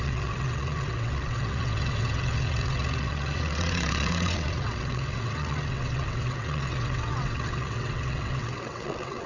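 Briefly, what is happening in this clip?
Engine of a tracked log splitter running steadily.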